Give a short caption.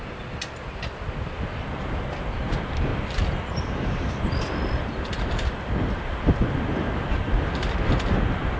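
C-17 Globemaster III's four Pratt & Whitney F117 turbofan engines running as the jet taxis and turns on the runway.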